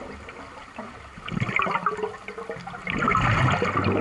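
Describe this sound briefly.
Scuba diver's regulator breathing, heard underwater. Each exhalation comes out as a loud burst of rumbling, gurgling bubbles, and each inhalation as a high hiss.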